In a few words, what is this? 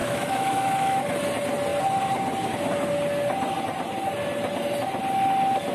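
level crossing alarm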